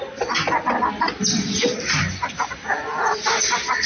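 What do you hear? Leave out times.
Chickens clucking in short, repeated calls, mixed with sharp little taps as an Aseel rooster pecks at the dirt.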